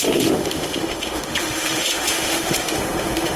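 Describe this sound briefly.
Bicycle rolling along a grooved concrete road.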